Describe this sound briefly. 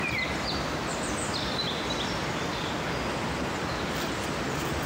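Shallow mountain stream running over rocks in a steady rush of water, with birds chirping briefly now and then.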